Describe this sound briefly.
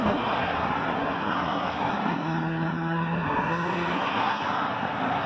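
Road traffic passing on a multi-lane street: a steady rush of tyre and engine noise.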